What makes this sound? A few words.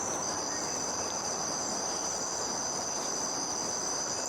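insects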